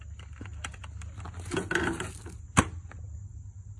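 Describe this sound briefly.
Spring-powered Nerf foam-dart blaster.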